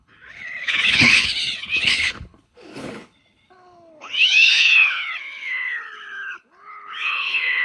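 Domestic cats caterwauling in a standoff: two long, wavering yowls, each sliding down in pitch, the threat call of cats squaring off. Before them comes a short burst of rough noise.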